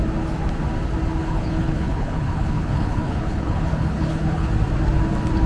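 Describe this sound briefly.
Street traffic at a town intersection: cars and pickup trucks running and passing, a steady low rumble with a constant hum over it.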